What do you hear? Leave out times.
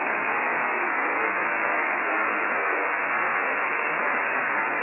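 Steady single-sideband receiver hiss from an Icom IC-9700 tuned to the RS-44 satellite's downlink between contacts. Faint wavering tones from weak signals come and go under the static.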